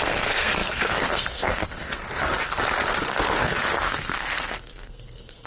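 Plastic bubble mailer crinkling and rustling as hands tear it open and pull the contents out, stopping about four and a half seconds in.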